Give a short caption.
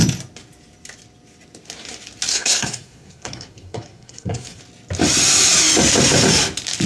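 Knocks and clatter of the window frame being handled in the wall opening.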